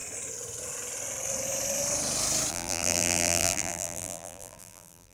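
A small go-kart engine running as the kart drives past, growing louder and then fading away about four seconds in as it moves off.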